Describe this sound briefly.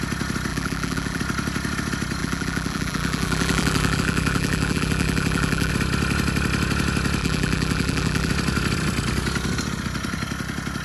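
Two-stroke bicycle engine kit running steadily with a fast, even beat.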